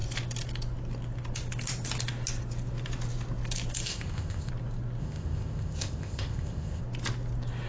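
Scattered small clicks and rustles of a 35mm film leader being handled and threaded into the take-up spool of an SLR with its back open, over a steady low hum.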